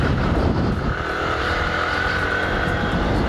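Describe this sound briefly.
Motorcycle engine running steadily while riding, with wind and road noise on the camera microphone.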